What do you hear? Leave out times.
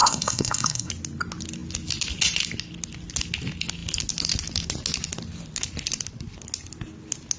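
Close-miked ASMR trigger sounds: rapid, irregular crackling and clicking.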